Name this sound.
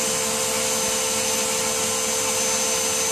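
vacuum cleaner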